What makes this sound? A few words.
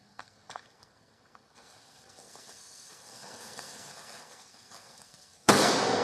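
firecracker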